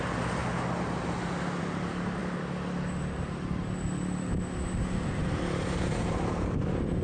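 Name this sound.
road traffic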